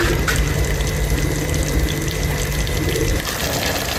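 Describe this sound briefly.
Pork curry with bamboo shoots simmering in a steel wok, bubbling and sizzling steadily.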